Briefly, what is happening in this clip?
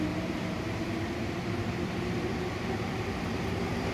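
MTR M-Train metro car heard from inside.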